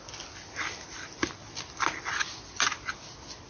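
Knife and fork clinking and scraping against a metal dish while cutting food: a few sharp, scattered clinks, the loudest about one and a half and two and a half seconds in and another just at the end.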